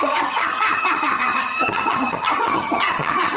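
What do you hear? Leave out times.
People laughing hard.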